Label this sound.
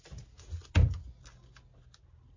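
masking tape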